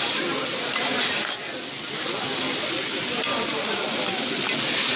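Monjayaki batter sizzling on a hot iron teppan griddle while small metal spatulas scrape and tap on the plate. A few sharp metal clicks break through, the loudest about one and a half seconds in.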